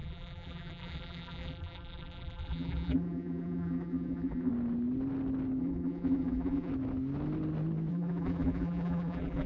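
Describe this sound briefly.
Can-Am Maverick X3's turbocharged three-cylinder engine heard from the cab while driving a dirt trail, its pitch rising and falling again and again as the throttle is worked.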